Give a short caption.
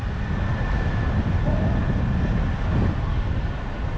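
Car driving through city streets.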